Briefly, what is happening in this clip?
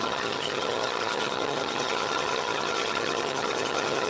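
Vertical milling machine cutting the mounting face of a steel Austin-Healey Sprite front spindle, one pass of a multi-step cut taking material off for a disc brake caliper bracket. The spindle motor and the cutter in the metal make a steady, loud machining noise that grows slightly louder.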